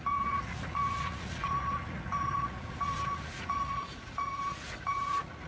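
Forklift's reversing alarm beeping steadily at one pitch, about ten beeps roughly 0.7 seconds apart, over a low steady hum from the machine; the sound cuts off suddenly near the end.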